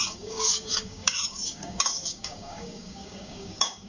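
Metal spoon scraping and clinking against a bowl as pineapple chunks are pushed into a metal pot of curry, then stirring in the pot, with a sharp clink near the end.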